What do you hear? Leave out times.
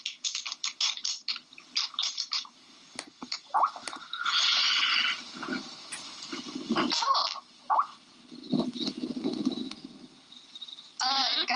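Bursts of rapid clicks and taps from computer keyboard typing and mouse clicking, heard through a voice call.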